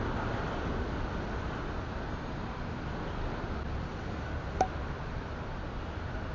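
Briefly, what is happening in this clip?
Steady road traffic noise, a continuous rumble of passing vehicles.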